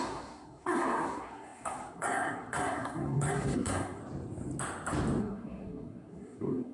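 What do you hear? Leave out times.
Table tennis ball hits on bats and table.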